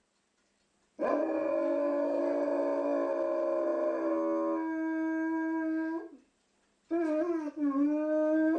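Old English Sheepdog howling: one long held howl begins about a second in, its pitch stepping down partway through. After a short break, a second howl starts with a wavering pitch and then holds steady.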